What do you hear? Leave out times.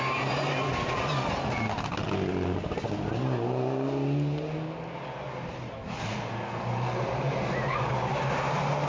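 Rally car engine revving hard through repeated gear changes, its pitch climbing and dropping again and again, with scattered short cracks.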